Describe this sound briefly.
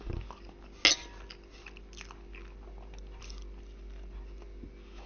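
Close-miked chewing and crunching of fried potatoes and fresh tomato-cucumber salad, with scattered clicks of a metal fork against the plate and bowl. A steady low hum runs underneath.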